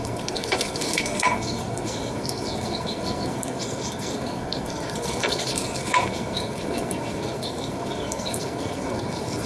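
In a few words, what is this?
shishi-odoshi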